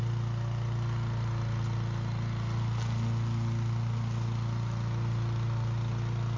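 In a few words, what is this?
lawn mower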